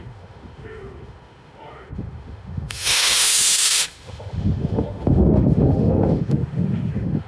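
Estes B6-4 black-powder model rocket motor firing at liftoff: a loud rushing hiss that starts about two and a half seconds in and cuts off after about a second, as the motor burns out.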